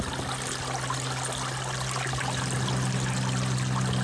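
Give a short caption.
A steady rushing noise with an even low hum underneath, slowly growing a little louder.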